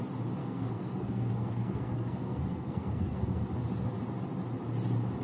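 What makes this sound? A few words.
machine hum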